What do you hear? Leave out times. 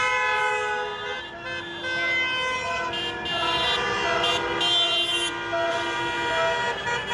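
Many car horns honking at once in celebration, in long overlapping blasts that start and stop all through, over cars driving past.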